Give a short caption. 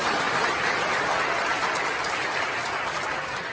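Audience in a large hall applauding.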